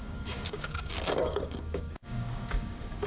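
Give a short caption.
Hand tools and engine-bay parts being worked.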